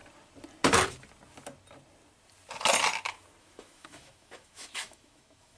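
Small metal parts clinking and rattling: a sharp clink about a second in, a longer rattle around three seconds in, then a few light ticks.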